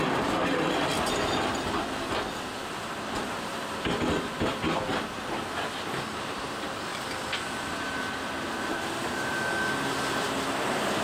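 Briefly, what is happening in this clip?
Caterpillar 395 excavator working: a steady diesel engine and hydraulic drone with whining tones that rise and fade.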